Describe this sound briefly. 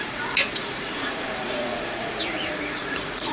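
Eating sounds at a table.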